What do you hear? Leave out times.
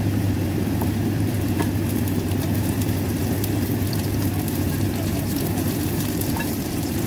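Whitebait patty batter frying in oil in a nonstick pan: a steady sizzle over a low hum.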